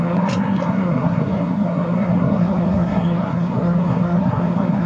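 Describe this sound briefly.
A steady low machine hum with a faint hiss, like a fan or air-handling unit.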